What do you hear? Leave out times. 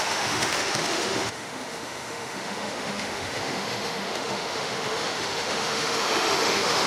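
Hornby OO gauge Class 43 HST model train running on its track: a steady whirr and rumble of the motor and wheels.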